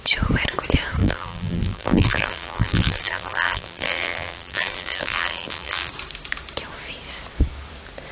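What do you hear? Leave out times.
Fingers squishing and pressing a grainy foam slime full of beads close to a phone microphone, making many small sticky crackles and pops.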